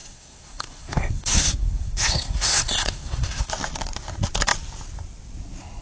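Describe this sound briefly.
Handling noise from a camera being moved about: a quiet stretch.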